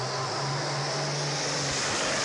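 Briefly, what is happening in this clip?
Volkswagen diesel race truck's engine running hard with a low, steady drone.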